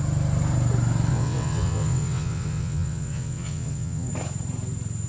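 Steady outdoor background: a low hum with indistinct distant voices, and a thin, constant high-pitched whine.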